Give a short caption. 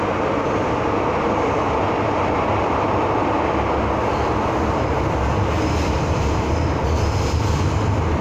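Steady running noise inside an MTR M-Train (Metro-Cammell EMU) car.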